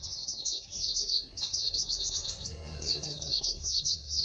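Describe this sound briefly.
Caged white-eye singing: fast, high twittering phrases in several long bursts with short, quieter pauses between them.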